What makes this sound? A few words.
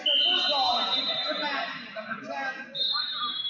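whistle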